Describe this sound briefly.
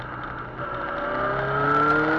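Yamaha R6 inline-four through a Viper aftermarket exhaust, heard from on the bike.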